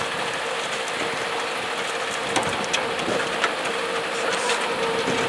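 A steady hiss with scattered light clicks and knocks as hounds jump into a metal dog box on a pickup and move about inside it.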